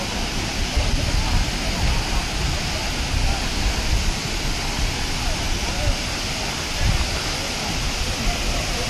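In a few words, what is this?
waterfall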